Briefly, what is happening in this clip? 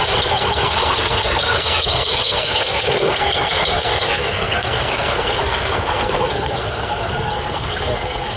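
Electric motors and gearboxes of radio-controlled scale crawler trucks whining as they climb a dirt trail.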